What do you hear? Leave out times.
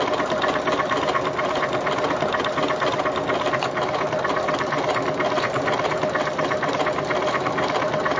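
Janome MC9000 computerized sewing machine stitching at a steady, fast pace through a decorative bobbin-work stitch, its needle mechanism running without a break.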